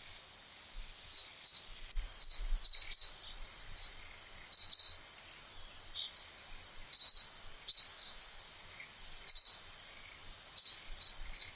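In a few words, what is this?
bird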